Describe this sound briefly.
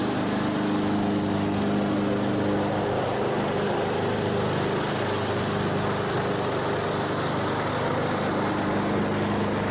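Honda HRX217 walk-behind mower's single-cylinder four-stroke engine running steadily under load as it is pushed across the lawn, mulching dry leaves on the full-mulch setting.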